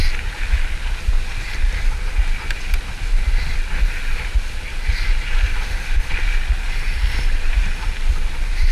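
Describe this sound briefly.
A mountain bike rolling fast down a gravel dirt track: wind buffeting the handlebar-mounted camera's microphone and tyres running over loose gravel, with scattered sharp knocks and rattles from the bike over bumps.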